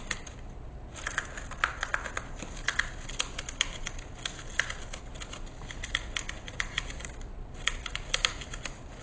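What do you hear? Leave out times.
Gerbil gnawing and shredding a cardboard toilet paper roll: fast, dense clicking of teeth biting through cardboard, broken by a few short pauses.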